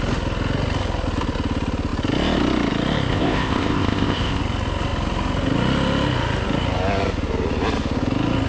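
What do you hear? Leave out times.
2018 Yamaha YZ450F's single-cylinder four-stroke engine running under a trail ride, its pitch rising and falling with the throttle.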